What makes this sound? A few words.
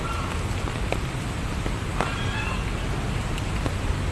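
rain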